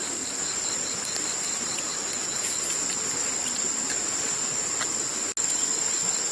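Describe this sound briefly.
Steady, high-pitched chorus of forest insects, a continuous shrill trill that breaks off for a moment a few times, with a few faint clicks over it.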